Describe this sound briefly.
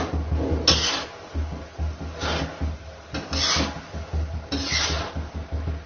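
Metal spatula scraping and turning cooked rice in a kadhai.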